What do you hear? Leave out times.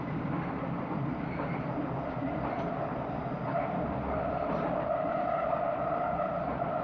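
Underground train running.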